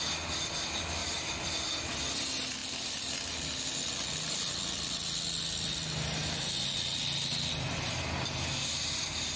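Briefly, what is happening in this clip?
Homemade wood lathe running while a hand-held parting tool cuts grooves into a spinning wooden blank: a steady scraping hiss of the cut over the low hum of the lathe's motor.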